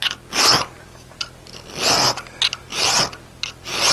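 Small round chainsaw file cutting a notch into a wrought-iron bar held in a vise: several separate file strokes with short pauses between them.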